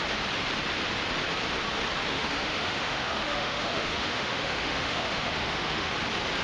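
Steady rush of falling and splashing water in an indoor water park, even and unbroken throughout. A short high-pitched voice calls out, rising then falling, just before the end.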